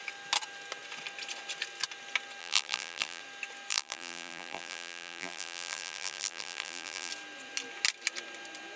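Food being unpacked by hand from an insulated lunch bag: plastic bags rustling and crinkling, with many sharp clicks and knocks of plastic food containers and water bottles being set down. A faint steady tone runs underneath.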